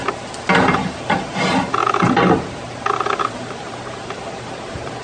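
Glass pan lid lifted off and set back on a nonstick frying pan, with knocks, clinks and scrapes of the lid and a plastic spatula against the pan. The loudest knocks come in the first half, then fainter short rattles.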